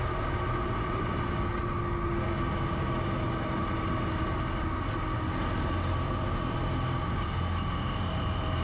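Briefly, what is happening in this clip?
Onboard sound of a motorcycle riding at steady speed: its engine running continuously, the note drifting slowly up and down with throttle, under a constant rush of wind noise on the microphone.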